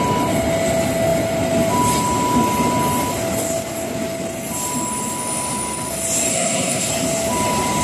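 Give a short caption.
Stainless-steel passenger coaches of a train rolling past close by, with steady wheel rumble and occasional knocks on the rails.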